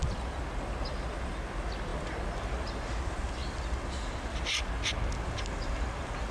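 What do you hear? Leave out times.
Open-air ambience.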